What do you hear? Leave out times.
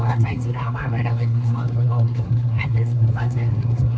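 Steady low engine drone of a small open passenger vehicle under way, with a woman talking over it.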